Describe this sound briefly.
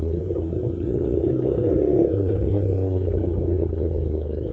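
Honda NC700's 670 cc parallel-twin engine running as the motorcycle rides a rough dirt road, its note rising and falling with the throttle.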